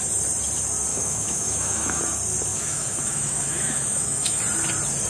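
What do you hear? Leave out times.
A steady, high-pitched chorus of insects, with faint scattered clicks and taps underneath.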